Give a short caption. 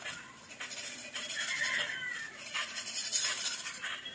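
A kitten meowing repeatedly, against the scratchy scraping of a hand tool on a crumbling painted wall.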